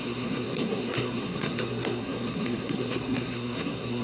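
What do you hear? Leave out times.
Light clicks and taps of a small plastic servo cover, screws and a screwdriver being handled and lined up on a glider wing.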